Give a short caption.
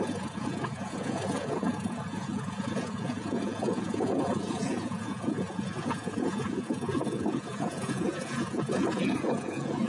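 Motorcycle riding along a road: its engine running under a steady, fluttering rush of wind on the microphone.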